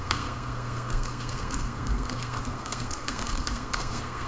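Typing on a computer keyboard: a scatter of short keystroke clicks over a steady low hum.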